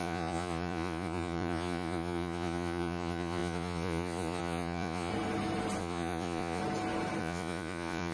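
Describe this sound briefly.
Steady electric motor hum of a Mikron WF 31 C tool milling machine running.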